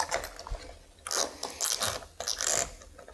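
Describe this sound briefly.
Mounting screw being fished through a deadbolt's interior plate, scraping and clicking against the metal as it hunts for the threaded hole on the far side.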